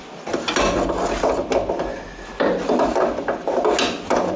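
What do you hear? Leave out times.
Hand tools clicking and knocking on the hydraulic filter fittings of an excavator as a leaking tank-valve connection is worked loose to be resealed with thread tape.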